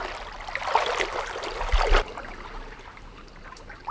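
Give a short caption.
A small river flowing steadily.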